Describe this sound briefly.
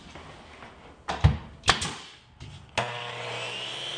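Pneumatic nail gun firing nails through MDF beadboard into the wall: a few separate sharp shots.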